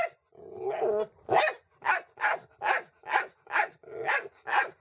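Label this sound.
dog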